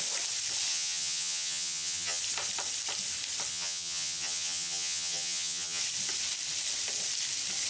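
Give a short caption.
Chopped onions, peanuts and cashews sizzling in hot oil in a nonstick pan, with a steady frying hiss. A wooden spatula stirs them, giving scattered scrapes and taps against the pan.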